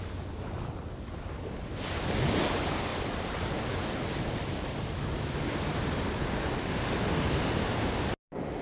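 Ocean surf breaking and washing up a sandy beach, a steady rush that swells louder about one and a half to two and a half seconds in. The sound cuts out for a moment near the end.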